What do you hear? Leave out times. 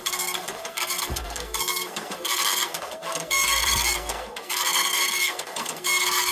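Dot-matrix printer printing text line by line.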